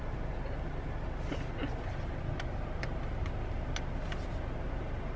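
Steady low rumble of a car running, heard from inside the cabin, with a short run of faint, evenly spaced ticks through the middle.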